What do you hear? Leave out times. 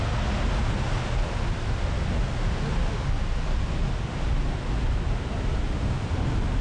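Loud, steady rushing of a waterfall, with wind buffeting the microphone.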